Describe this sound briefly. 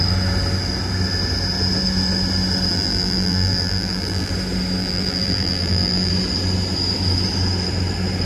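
Grand Central Class 180 diesel multiple unit running past at low speed.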